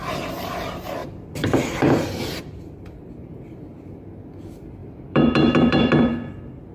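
Wooden spatula scraping and stirring dry flour in a nonstick frying pan as the flour toasts, in rough strokes with a few knocks against the pan during the first two and a half seconds. About five seconds in comes a loud, brief pitched sound that pulses several times a second for about a second.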